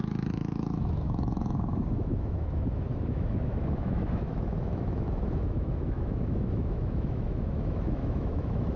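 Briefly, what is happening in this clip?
Steady road noise from a car driving along: tyre rumble and engine hum.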